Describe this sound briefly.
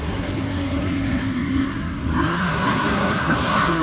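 Side-by-side UTV engines revving up and down again and again as the machines crawl up a rocky climb, the pitch swinging with each burst of throttle.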